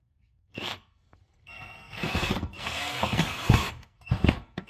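Cordless drill/driver driving a screw through the grille into the plastic bumper: a click about a second in, then the drill runs with a steady high whine in several short bursts.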